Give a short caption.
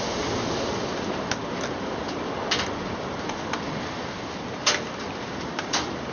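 Steady outdoor background hiss.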